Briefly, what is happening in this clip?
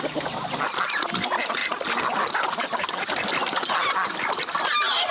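A flock of domestic ducks quacking and calling together in a loud, continuous clamour.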